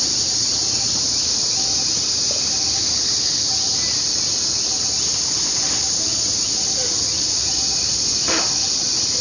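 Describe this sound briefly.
A steady, unbroken drone of insects, typical of a cicada chorus.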